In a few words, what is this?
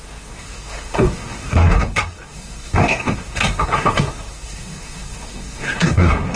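knocks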